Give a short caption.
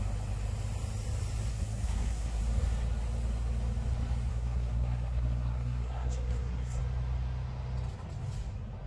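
Truck's diesel engine heard from inside the cab, pulling away and accelerating through the gears.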